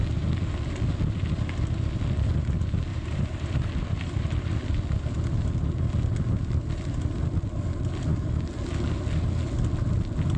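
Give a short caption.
Wind rumbling on the microphone of a bicycle-mounted camera, with the bicycle's tyres running over a gravel path and small jolts from the bumps. Steady throughout.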